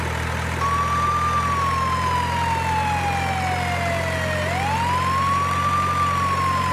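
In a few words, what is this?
siren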